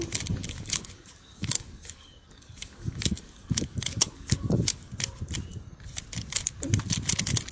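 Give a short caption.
3x3 Rubik's cube being turned fast while it is solved: a quick, uneven run of sharp plastic clicks as the layers snap round.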